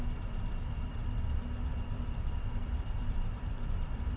frankfurt, mouson tower, the central ventilation system
the constant humming of the central ventilation system at the mouson tower
soundmap d - social ambiences and topographic field recordings